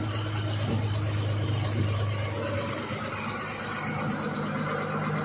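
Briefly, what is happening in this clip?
Engine of a rail-mounted truck running steadily.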